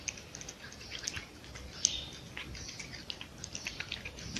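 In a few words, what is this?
cat eating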